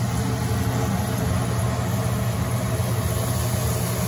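Strips of crostoli dough deep-frying in a pan of hot oil, sizzling and bubbling steadily over a constant low hum.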